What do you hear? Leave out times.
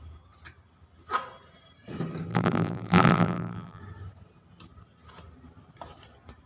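Handling noise from a plastic cup being held and moved against an aquarium's rim: scattered light taps and rubbing.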